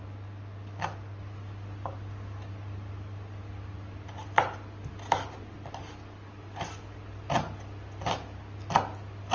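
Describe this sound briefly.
Kitchen knife chopping soaked black fungus on a wooden cutting board.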